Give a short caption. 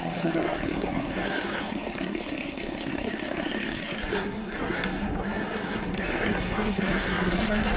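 2020 Specialized Fuse 27.5+ mountain bike ridden along a sandy dirt trail: steady tyre and drivetrain noise with scattered sharp clicks and rattles.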